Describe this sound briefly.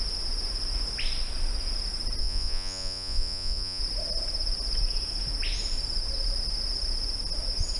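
Outdoor insect chorus: a steady, high-pitched trill with no breaks.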